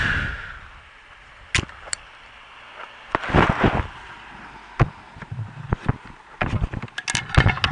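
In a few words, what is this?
camera handling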